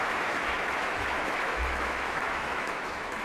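Audience clapping steadily, easing off near the end.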